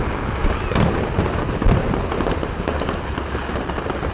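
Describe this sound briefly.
Fireworks going off: a rapid string of bangs and crackles.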